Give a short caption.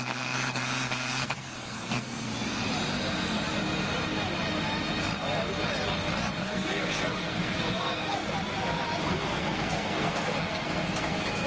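Steyr 8170 Turbo tractor's turbo diesel engine running hard at steady high revs, pulling a 5.5-tonne sled.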